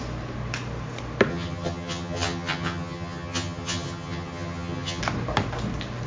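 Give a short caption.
Scattered, irregular small clicks and taps from students working at their desks.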